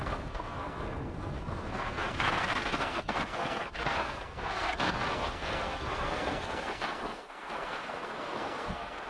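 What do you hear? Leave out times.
Skis carving and scraping over firm, chopped piste snow.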